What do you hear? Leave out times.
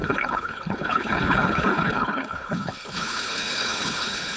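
A scuba diver's regulator breathing heard underwater.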